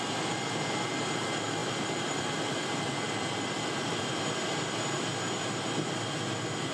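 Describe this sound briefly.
Single-engine floatplane's engine and propeller running steadily, heard from inside the cockpit as the plane taxis on the water.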